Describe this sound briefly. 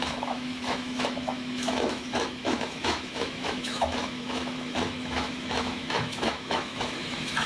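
Close-miked eating sounds from jelly domes filled with small beads.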